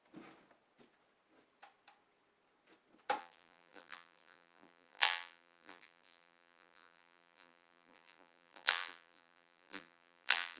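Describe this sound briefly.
Plastic snap-fit clips of a Samsung NP305E7A laptop's case clicking and popping as the case is pried apart by hand along its seam: a long run of irregular sharp clicks, some loud, some faint.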